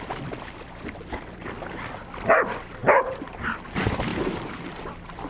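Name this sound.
dog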